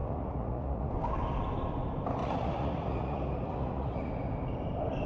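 Doubles match play in a large hall: two sharp hits about a second apart, then a few drawn-out high squeaks, over steady background hall noise.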